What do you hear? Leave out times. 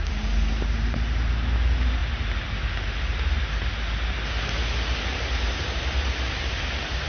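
Steady rain falling on leaves and a wet paved path, an even hiss.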